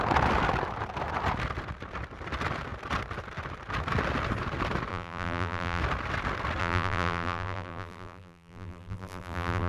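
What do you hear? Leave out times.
Wind buffeting the microphone from a moving car, blended with road noise.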